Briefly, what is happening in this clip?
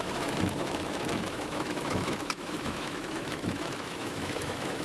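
Steady rain hiss.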